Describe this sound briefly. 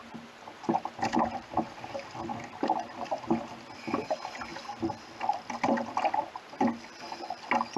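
Small waves slapping and splashing against the hull and outriggers of a Hobie Adventure Island sail kayak, a constant run of irregular knocks and splashes.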